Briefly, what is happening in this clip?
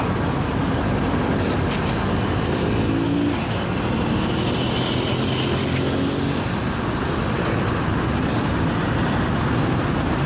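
Matador ME210LC-1 hydraulic excavator's diesel engine running steadily under load while it digs, its note rising and falling as the boom and bucket work.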